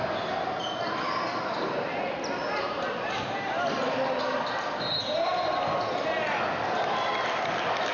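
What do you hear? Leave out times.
Basketball being dribbled and bounced on a hardwood gym floor during play, under the indistinct voices of players and onlookers.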